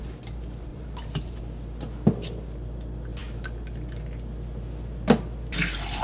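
A few light knocks and wet handling sounds at a stainless-steel sink as a cleaned squid is handled, then a kitchen tap turns on near the end and water runs into the sink.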